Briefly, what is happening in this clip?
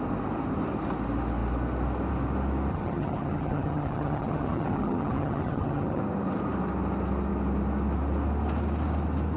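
Diesel engine of a loaded army IVECO 6x6 truck pulling uphill, heard from inside the cab.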